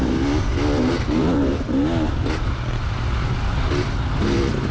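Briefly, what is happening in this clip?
Dirt bike engine under way, its pitch rising and dropping back again and again as the rider accelerates and eases off, over heavy wind rumble on the microphone.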